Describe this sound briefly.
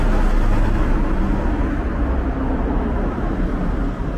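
Road traffic.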